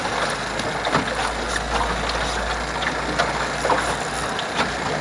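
Wind buffeting the microphone over choppy water slapping against a small aluminium jon boat, with a few short knocks, the loudest just after the start.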